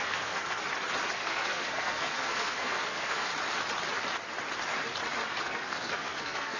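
Studio audience applauding a punchline, a dense steady clapping that dies down near the end.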